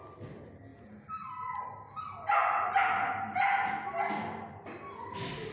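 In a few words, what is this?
dog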